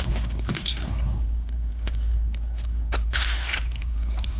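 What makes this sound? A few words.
foil wrapper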